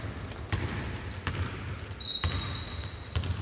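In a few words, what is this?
basketball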